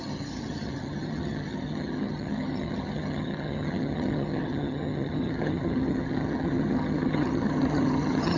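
Coleman minibike's small single-cylinder engine running with its throttle zip-tied wide open, growing steadily louder as the bike approaches.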